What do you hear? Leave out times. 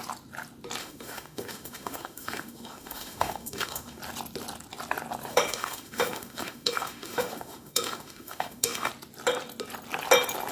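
Wooden chopsticks stirring chopped raw salmon mixture in a glass bowl, with many irregular clicks and taps as the sticks knock against the glass.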